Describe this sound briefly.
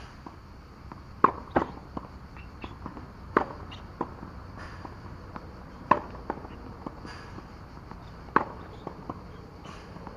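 Tennis rally.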